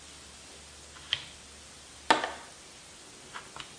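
A few faint, sharp clicks over quiet room tone, the loudest with a short ringing tail about two seconds in.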